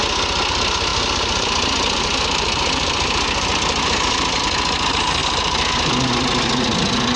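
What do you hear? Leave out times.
Farm tractor's diesel engine running steadily at low speed while it tows a heavily loaded trailer of sand, with a fast low knocking beat.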